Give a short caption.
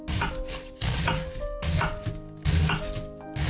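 Santoku knife slicing half a white cabbage into fine shreds on a wooden cutting board.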